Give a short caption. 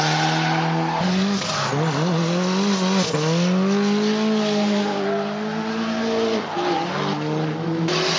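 Hyundai Genesis Coupe drift cars sliding through corners: engines revving up and down over and over, with tyres squealing and skidding. Several passes are cut together, so the sound changes abruptly a few times.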